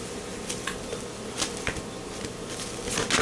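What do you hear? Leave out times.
Tarot cards being handled.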